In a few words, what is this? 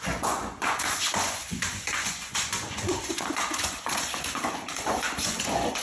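dog claws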